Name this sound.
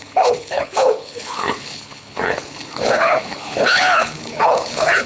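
wild boar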